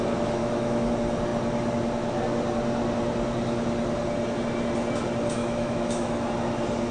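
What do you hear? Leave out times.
B&W 2000 eight-cylinder double-acting two-stroke opposed-piston diesel engine running at a steady speed: an even mechanical drone with several held tones, unchanging throughout.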